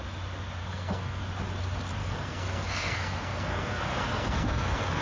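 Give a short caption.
C58 363 steam locomotive rolling slowly into a station, its running noise growing steadily louder as it draws near.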